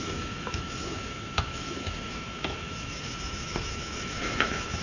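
A grafting knife's steel blade rasping softly in a series of light back-and-forth strokes on a fine-grit whetstone, with a few small clicks. These are the finishing strokes that clear the last of the wire edge.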